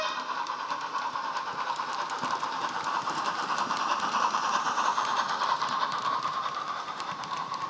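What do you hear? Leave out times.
Bulleid Battle of Britain Light Pacific steam sound played by a Loksound 5 decoder through a small speaker in a Hornby OO model.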